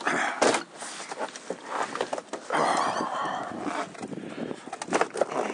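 Strong blizzard wind gusting over the microphone, with a sharp knock a little under half a second in as a door is opened to the outside.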